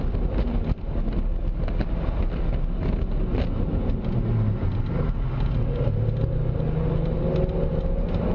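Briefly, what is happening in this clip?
2007 BMW Z4 M Coupe's 3.2-litre straight-six, fitted with an aFe intake, heard from inside the cabin under heavy road and wind rumble: held at high revs at full throttle.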